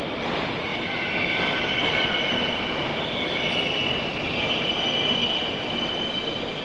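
Moscow Metro train moving through an underground station: a steady rumble with high squealing tones from the wheels that shift slightly in pitch.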